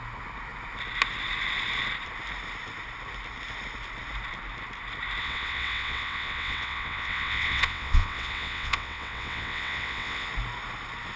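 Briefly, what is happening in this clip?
Wind rushing over a camera microphone in paragliding flight: a steady hiss with uneven, gusty low buffeting. A few short knocks.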